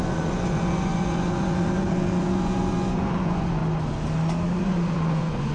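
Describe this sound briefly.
BMW 318ti Cup race car's four-cylinder engine running hard at racing speed. Its note holds steady for long stretches.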